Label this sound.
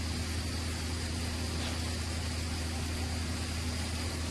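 engine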